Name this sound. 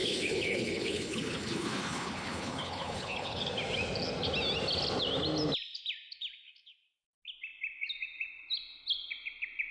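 model jet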